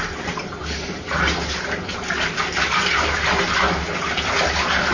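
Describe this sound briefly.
Bath tap running into a filling bathtub.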